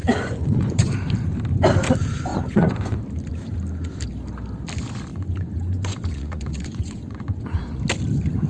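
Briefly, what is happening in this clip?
Water sloshing and lapping around a jukung outrigger fishing boat over a low steady rumble, with scattered light knocks.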